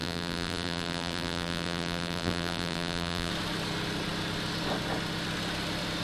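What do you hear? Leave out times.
Car engine idling steadily, here the four-cylinder petrol engine of a 2010 Nissan Grand Livina.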